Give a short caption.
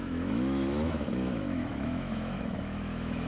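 Enduro dirt bike engine revving up and down under load, its pitch rising and falling again and again.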